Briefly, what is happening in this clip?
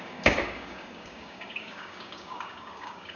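Keurig single-cup brewer dispensing hot water into a mug on its small-cup setting: a steady stream of water pouring into the cup, slowly fading.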